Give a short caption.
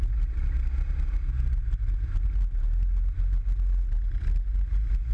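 PGO 500i off-road buggy's engine running steadily under way on a rough, muddy trail, heard from the cockpit, with a heavy low rumble.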